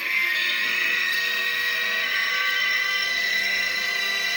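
15 kW brushless electric motor with its Hall sensors connected, driven by a PV 18F controller and spinning with no load: a steady multi-toned whine that rises slightly in pitch during the first second, then holds at about 1700 rpm.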